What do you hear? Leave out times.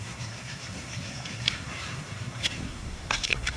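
Flint blade scraping back and forth across a deer antler to score a groove.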